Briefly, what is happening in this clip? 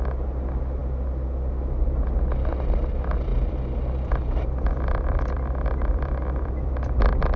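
Car driving, heard inside the cabin: a steady low engine and road drone.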